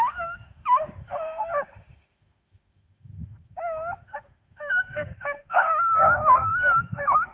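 A pack of hound puppies barking and baying together as they run a trail. There is a brief lull about two and a half seconds in, then the chorus builds and goes on without a break for the last few seconds.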